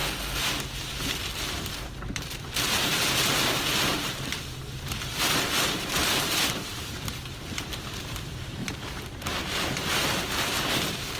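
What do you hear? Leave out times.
Heavy downpour drumming on a car's roof and windshield, heard from inside the cabin.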